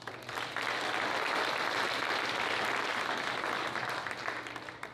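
Audience applause: many hands clapping, building up within the first second and dying away near the end.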